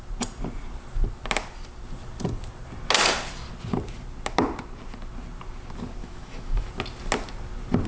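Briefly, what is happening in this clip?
Plastic trim clips on a BMW E46 M3 door panel being pried and popped loose with a plastic trim tool: irregular clicks, knocks and scrapes.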